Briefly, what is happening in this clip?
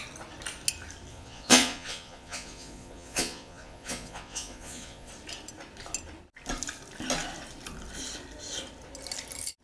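Close-up eating sounds of a person eating biryani and meat by hand: chewing and mouth smacks.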